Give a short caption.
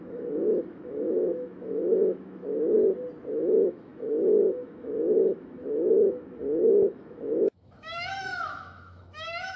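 A run of different animal calls.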